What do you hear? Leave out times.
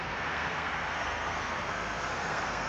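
Steady city road traffic noise: cars driving along a multi-lane road.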